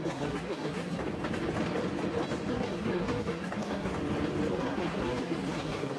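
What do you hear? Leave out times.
Freight train of covered hoppers and boxcars rolling past close by. Steel wheels run on the rail in a loud, steady rumble, with rapid clicking from the wheels.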